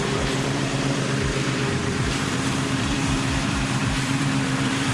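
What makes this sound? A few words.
lawn mower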